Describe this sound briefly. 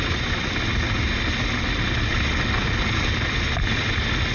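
Motorcycle engine running at a steady cruising pace, with wind noise on the microphone.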